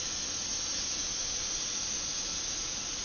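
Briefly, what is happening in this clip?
Everlast Power Plasma 50S plasma torch on a CNC table cutting 22-gauge sheet steel: a steady high hiss of the cutting arc.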